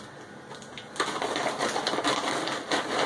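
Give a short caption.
Plastic bag of caramel corn crinkling and rustling as it is handled and dug through, with the popcorn shifting inside.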